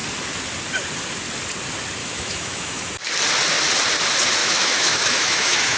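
Steady rush of flowing floodwater, then an abrupt change about halfway through to louder heavy rain pouring down and hissing on wet concrete.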